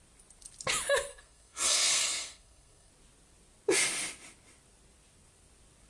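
A woman's stifled laughter: a short gasping laugh about half a second in, a breathy rush of air blown out through the nose and mouth, then another gasping laugh about three and a half seconds in.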